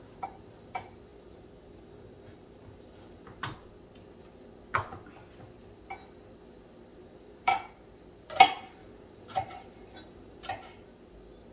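Knife slicing bitter melon on a cutting board: about ten separate, irregularly spaced chops, the loudest about eight seconds in.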